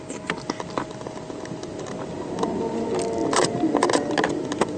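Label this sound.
metal hardware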